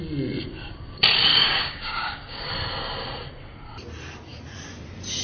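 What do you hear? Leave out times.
A kitten's falling cry.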